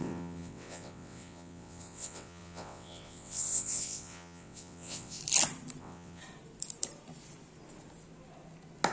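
Hands handling a cardboard smartphone retail box: a handful of scattered short taps, scrapes and rustles, loudest about three and a half and five and a half seconds in, as fingers grip the box and pick at its seal sticker.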